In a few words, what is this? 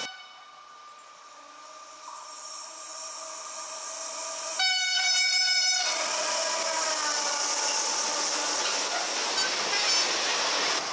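train horn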